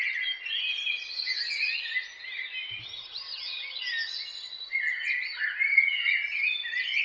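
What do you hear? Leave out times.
Many small birds chirping and twittering at once, a dense continuous chorus of short rising and falling calls.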